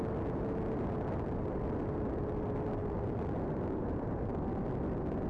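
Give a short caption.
Inline-four sport-bike engine running at a steady cruise under heavy wind rush, its pitch sinking slowly as the throttle eases.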